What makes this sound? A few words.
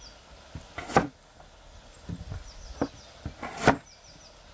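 chopping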